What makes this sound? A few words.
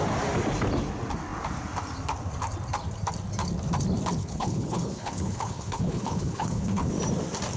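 horse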